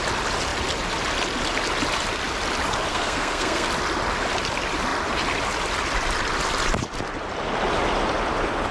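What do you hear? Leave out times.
River current rushing and rippling over rocks, a steady noise of flowing water.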